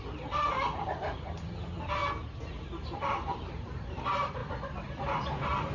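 Chickens clucking, short calls about once a second, over a low steady hum.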